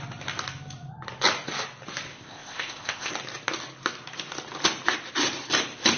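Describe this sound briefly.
Paper courier bag crinkling and tearing as it is ripped open by hand, in irregular rustles and rips.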